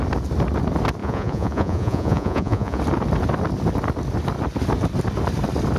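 Wind buffeting the microphone with a steady low rumble, over irregular splashing of a sled dog team and sled running through shallow meltwater lying on top of sea ice.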